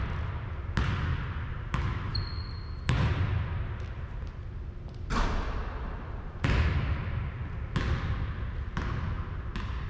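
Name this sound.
basketball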